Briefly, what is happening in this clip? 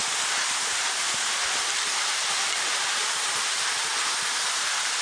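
Skis gliding over snow in a steady hiss.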